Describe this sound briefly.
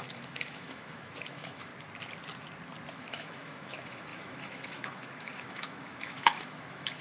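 A Rottweiler chewing on raw lamb ribs: irregular crunches and sharp cracks of teeth on bone.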